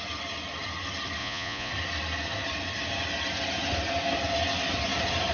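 Hornby OO gauge model of the Bulleid pacific 21C123 'Blackmoor Vale' running past: the electric motor whines and the wheels roll on the rails. The sound grows louder as the locomotive draws near.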